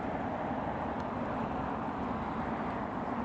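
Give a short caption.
Jet airliner engines, a continuous loud noise with no break that slowly shifts in pitch.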